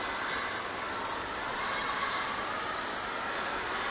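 Concert audience in a large hall: a steady wash of crowd noise, voices and clapping blurred together while the stage is still dark.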